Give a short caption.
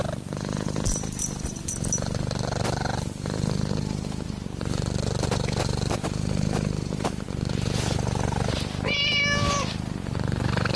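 Seal point Siamese cat purring steadily while being stroked.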